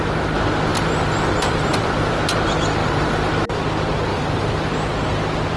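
Steady outdoor rushing noise with a low hum underneath. A few sharp clicks come in the first half, along with faint, short, high bird chirps.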